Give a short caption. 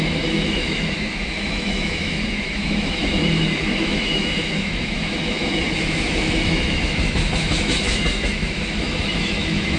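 Container freight train wagons rolling past.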